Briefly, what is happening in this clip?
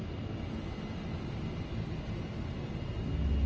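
Boeing 747-400 cockpit noise at takeoff: a steady rush of engine and airflow noise from the four engines at takeoff thrust.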